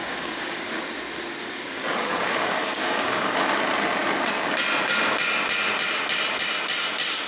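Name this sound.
hammer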